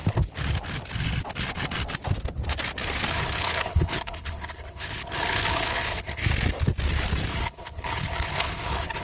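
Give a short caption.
Electric router running in three runs with a high steady whine while routing the edge of a round oak tabletop.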